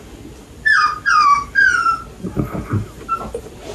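Maltese puppy whining: three short, high, falling whines in quick succession about a second in.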